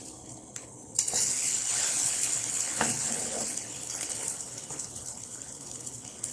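Egg-soaked French toast sizzling in hot oil in a non-stick frying pan as it is flipped with a metal spatula and a wooden spatula. The sizzle grows louder about a second in, as the uncooked side goes down into the oil, then slowly fades. A few light taps of the utensils sound over it.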